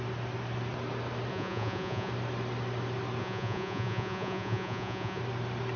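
Steady low hum and even hiss of a kitchen range-hood fan running over a large stockpot of water at a rolling boil.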